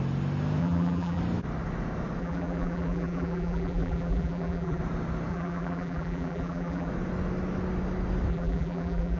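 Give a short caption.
Mercedes-Benz C63 AMG Estate's V8 engine.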